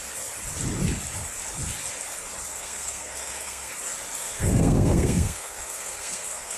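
Steady hiss of an open microphone's background noise, with a few soft low muffled sounds; the loudest comes about four and a half seconds in.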